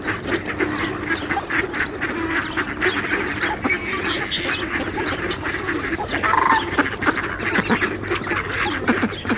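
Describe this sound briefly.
A large flock of mallards quacking and chattering continuously, many birds calling over one another.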